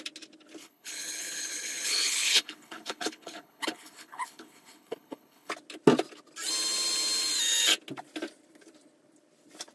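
Cordless drill driving small screws into a plastic hinge: two runs of about a second and a half each, several seconds apart, with the motor whine stepping up near the end of the first. Light clicks and handling of small parts fill the gaps.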